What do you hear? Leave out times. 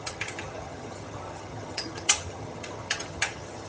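Irregular sharp clicks and clacks from a G&G M14 airsoft rifle being handled, about a dozen of them.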